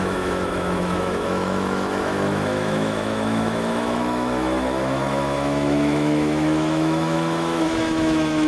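Aprilia RSV 1000 R's 60-degree V-twin heard from onboard under hard riding, with wind rush. It holds steady revs through a corner, then climbs in pitch under acceleration from about halfway, and dips near the end as it changes up a gear.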